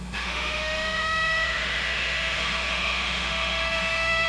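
Handheld electric hair dryer switched on about a third of a second in. Its motor spins up with a short rising whine, then runs steadily with a whine over a rush of blown air.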